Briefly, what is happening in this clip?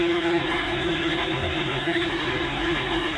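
Xuas MR 270 flying model's electric motor and propellers running at a steady cruise. It is heard loud and close through the small onboard camera, as one steady pitched whine that dips and recovers slightly a few times as the throttle changes.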